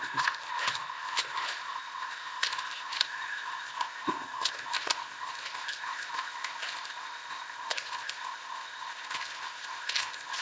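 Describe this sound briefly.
Live climbing perch flapping and splashing in a shallow tub of water, irregular wet slaps and sloshes.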